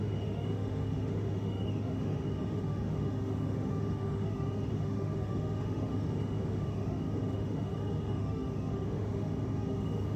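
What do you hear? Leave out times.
Cabin noise of a CRJ-700 regional jet climbing after takeoff: the rear-mounted turbofan engines and airflow give a steady drone with a low rumble and several constant whining tones.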